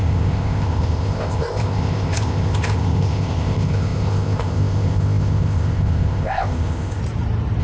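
Steady low rumble of distant road traffic, with a few faint clicks and one brief high squeak near the end.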